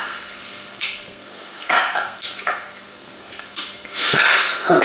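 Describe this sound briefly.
People reacting to a sip of neat 60% absinthe.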